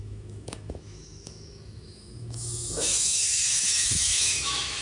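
A hissing noise that swells in a little over one and a half seconds in, is loudest for about a second and a half, then fades away near the end.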